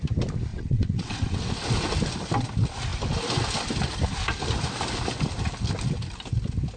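Wet concrete being mixed, sloshing and scraping over a continuous low rumble, with a few sharp clicks.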